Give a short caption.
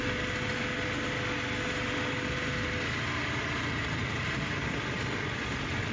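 Motorcycle engine running under way, with wind noise on the camera microphone that grows and eases several times.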